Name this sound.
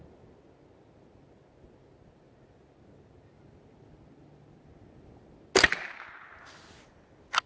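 rifle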